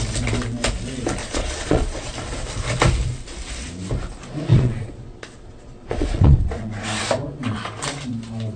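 Shrink-wrapped cardboard trading card box being unwrapped and opened: plastic wrap rustling and tearing, then cardboard sliding, with scattered small clicks and taps and a quieter pause midway.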